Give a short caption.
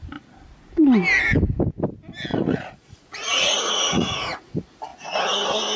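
Warthog squealing in a lioness's grip.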